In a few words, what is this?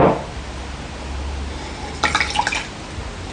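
dripping liquid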